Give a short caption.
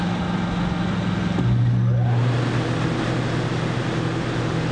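Dometic Brisk II RV air conditioner running, with its condenser fan and compressor giving a steady loud hum; the compressor has a Supco SPP6 hard start capacitor fitted and is being restarted repeatedly.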